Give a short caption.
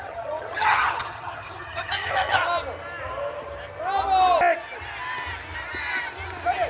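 Voices of players and spectators at an amateur football match, shouting and calling out across the pitch.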